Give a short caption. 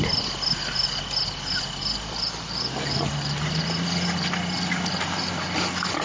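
Insects chirping steadily in rapid, evenly repeated pulses, with scattered light clicks and rustles.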